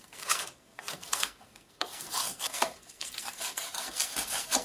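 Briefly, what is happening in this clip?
Sharpened old metal spatula scraping cement residue and wallpaper off a log wall in quick, scratchy strokes.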